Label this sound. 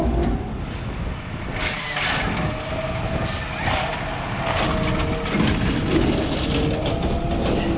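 garbage truck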